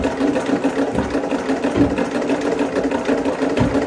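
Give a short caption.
Lada treadle sewing machine running under foot power, purring with a rapid, even clatter over a steady hum.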